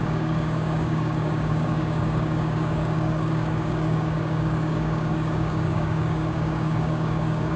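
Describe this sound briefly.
Microwave oven running: a steady hum from its transformer and cooling fan.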